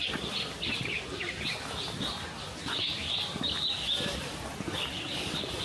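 Small birds chirping: many short, high calls in quick, irregular runs.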